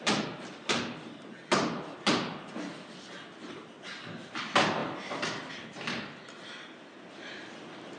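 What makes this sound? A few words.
basketball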